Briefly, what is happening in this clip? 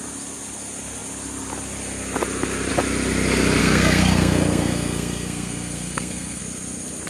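A motor vehicle passes by.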